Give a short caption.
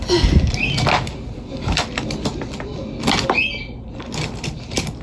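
Irregular clicks and knocks of a Munipals toy subway car being handled and its wheels moved, with a few short high squeaks mixed in.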